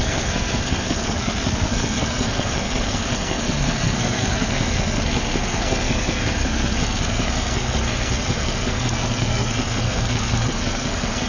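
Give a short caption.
2008 Suzuki Grand Vitara 2.7-litre V6 petrol engine idling steadily under the open bonnet, with a dead misfire on cylinder number one caused by a faulty ignition coil driver in the PCM.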